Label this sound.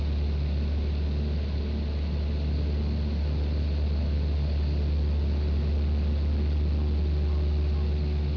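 aircraft engine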